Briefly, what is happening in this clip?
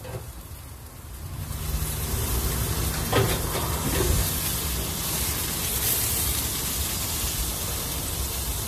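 Beef steak sizzling on a hot grill.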